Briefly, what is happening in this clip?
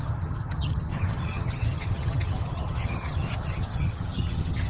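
Wood fire crackling under a grill of fish and vegetables.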